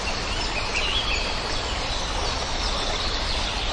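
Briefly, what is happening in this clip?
Small birds chirping and calling on and off over a steady background hiss.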